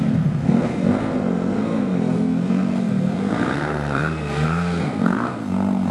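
Several off-road motorcycle engines revving hard and unevenly as the bikes push through a rocky stream. The pitch swoops up and down repeatedly, most sharply around the middle.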